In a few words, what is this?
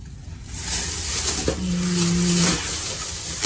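plastic bag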